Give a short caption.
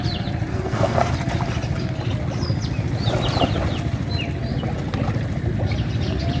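Someone wading through shallow water choked with water hyacinth: irregular splashing and swishing of water and leaves with each step.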